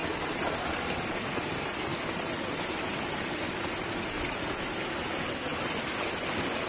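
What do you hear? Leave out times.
Water pouring steadily over the concrete lip of a brick culvert outlet and splashing onto the ground below, a constant rush, with a steady high hiss over it.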